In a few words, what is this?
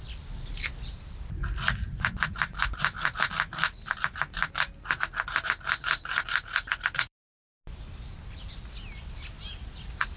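knife chopping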